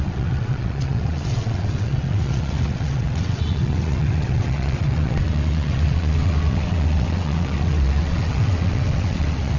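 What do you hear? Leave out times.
A cleaver chopping roast goose on a thick wooden chopping block.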